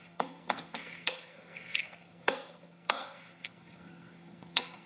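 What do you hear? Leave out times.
Wall rocker light switches clicking as they are flipped on and off one after another, a string of a dozen or so short sharp clicks, over a faint steady hum.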